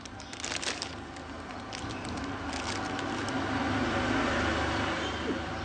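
Crinkling and crunching of instant-noodle packets and dry noodle bricks being handled, over a steady low hum. A louder rushing noise swells about halfway through and eases off near the end.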